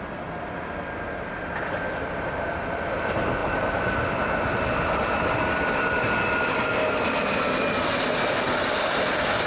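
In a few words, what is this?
train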